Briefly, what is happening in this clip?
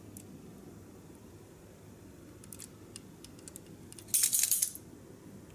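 Tweezers and small hand tools handling plastic model-kit parts: a few faint ticks.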